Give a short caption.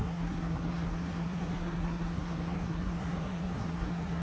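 Quicksilver Sport 2S ultralight's engine and propeller running steadily.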